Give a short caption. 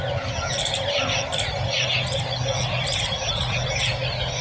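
Several small birds chirping and tweeting.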